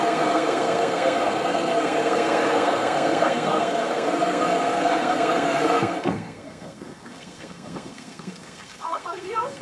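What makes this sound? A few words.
steam locomotive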